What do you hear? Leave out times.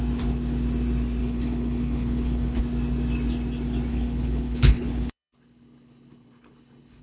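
Steady low electrical hum of a running appliance or motor.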